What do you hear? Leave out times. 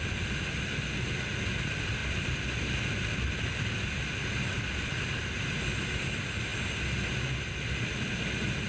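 Yamaha R3's 321 cc parallel-twin engine running hard at high, nearly constant revs near top speed, its note steady with no gear changes, over a heavy low rush of wind on the microphone.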